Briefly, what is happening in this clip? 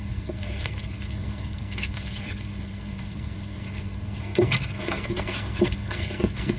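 Hands working modelling dough on a wooden tabletop.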